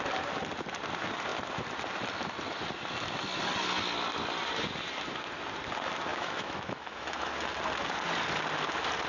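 Dense rustling and crackling noise of wind, flags and paper signs flapping close to the microphone, with faint road traffic under it.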